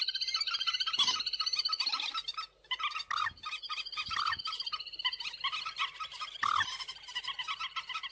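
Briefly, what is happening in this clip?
Recorded calls of the cuốc biển, a Vietnamese rail-family waterbird, played as a trapping lure.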